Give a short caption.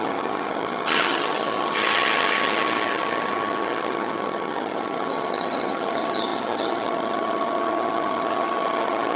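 Keihan 5000-series electric train standing at the platform, its onboard equipment humming steadily.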